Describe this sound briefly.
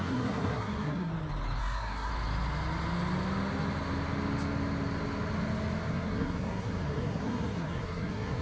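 Wheel loader's diesel engine running hard.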